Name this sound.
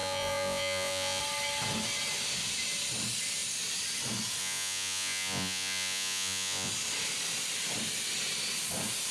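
steam locomotive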